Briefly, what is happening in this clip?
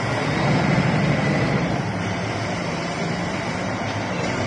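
Diesel engine of a SANY reach stacker running steadily as the machine lowers a tank container onto a rail wagon, with slight swells in loudness.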